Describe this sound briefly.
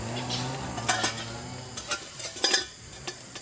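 A few sharp knocks and clatters, with a steady high-pitched insect drone behind them.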